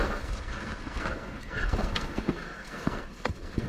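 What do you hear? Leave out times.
Mountain bike riding down a dirt singletrack, heard from a camera on the bike or rider: a steady rumble of tyres and wind.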